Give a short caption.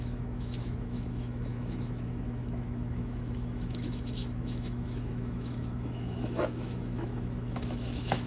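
Kitchen knife slicing and scraping through raw rabbit meat on a cutting board, faint, over a steady low hum.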